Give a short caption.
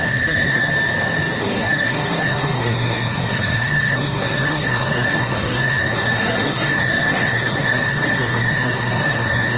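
Poultry deboning machine (bone-meat separator) running: a steady mechanical drone with a high whine on top.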